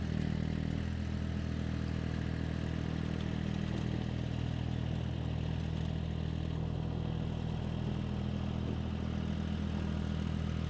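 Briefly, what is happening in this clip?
An engine running steadily at a constant speed.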